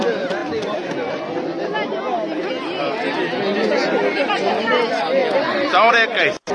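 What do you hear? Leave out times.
Large crowd of spectators chattering, many voices overlapping at once.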